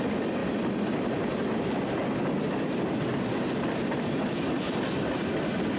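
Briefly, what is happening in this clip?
Freight train cars (boxcars, tank cars and covered hoppers) rolling past close by: a steady, loud rumble and clatter of steel wheels on rail.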